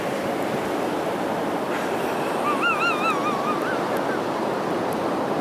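Ocean surf washing onto the shore, a steady rush of waves. About two and a half seconds in, a short warbling call rises and falls quickly in pitch for about a second and a half.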